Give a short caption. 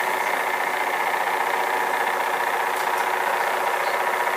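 Steady whirring hum of a small electric motor, holding one even pitch throughout.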